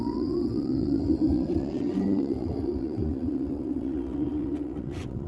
Soundscapes > Urban
final tram 23
hervanta, tram